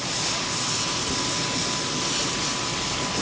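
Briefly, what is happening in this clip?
Jet aircraft running: a steady high whine over a loud, even rumble.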